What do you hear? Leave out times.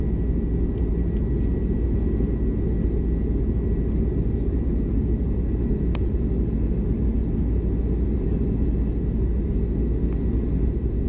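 Jet airliner cabin noise in flight: the steady drone of the engines and rushing air heard from a window seat beside the wing, heavy in the low end, with a faint steady high whine.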